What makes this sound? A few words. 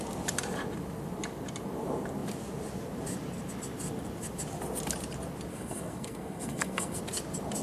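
hand tool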